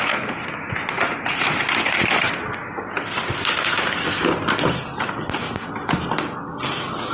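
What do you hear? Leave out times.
Wrapping paper rustling and crinkling as it is folded around a box and smoothed flat by hand.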